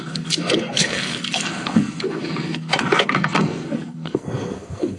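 Knocks, clicks and rattles of fishing gear being handled on a small boat, over water lapping at the hull. The clattering dies down about four seconds in.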